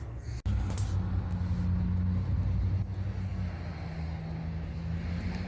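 Walk-in cooler condensing unit running, a steady low hum. It breaks off for an instant a little under half a second in, then carries on unchanged.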